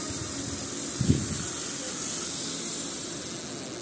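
Tactics Enjoy spinning reel being cranked by hand: its gears and rotor give a steady whirring hiss, fading slightly near the end.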